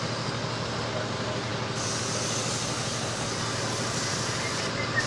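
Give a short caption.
Steady background hiss with a low hum underneath and no distinct event.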